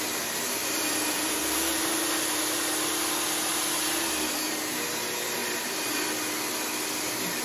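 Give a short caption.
Benchtop table saw and the shop vac hooked to it for dust collection, running steadily while maple boards are ripped into strips: an even, unbroken machine noise.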